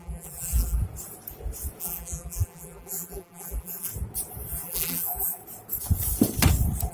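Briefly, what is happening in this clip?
Handling noise as small plastic toys and the phone are moved about: irregular low bumps and rustles with a few light clicks.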